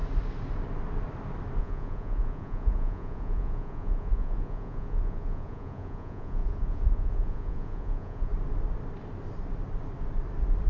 N Nevada Ave, Colorado Springs, CO, USA - East Campus Apartments
A soundscape of the new East Campus Appartments facing North. The recorder is on a tripod placed on the rim of the fireplace near the quad. It is about 2ft off the ground.
26 April 2018, 21:16